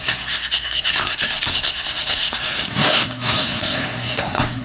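Packaging being handled: crackling and rubbing as a bubble-wrapped clear plastic box is slid out of slit-open, taped cardboard wrapping, with a louder scrape about three seconds in and another near the end.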